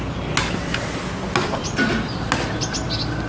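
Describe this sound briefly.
Birds chirping and singing over a steady outdoor background.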